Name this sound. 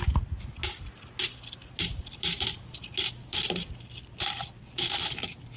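coins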